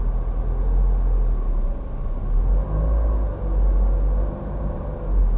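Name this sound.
car engine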